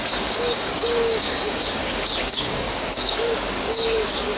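Forest ambience: an owl hooting, two short hoots close together, then the pair again about three seconds later, over scattered faint high chirps and a steady background hiss.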